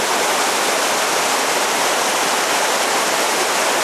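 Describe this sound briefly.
Mountain river rapids: white water rushing over rocks in a steady, even roar-free rush with no pauses.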